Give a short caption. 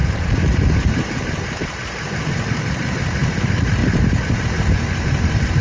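Outboard motor idling on a center-console boat as it manoeuvres at its trailer, a low, uneven sound that swells and fades.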